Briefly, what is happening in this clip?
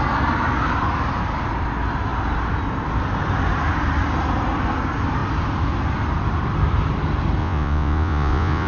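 Strong sandstorm wind blowing against the phone's microphone.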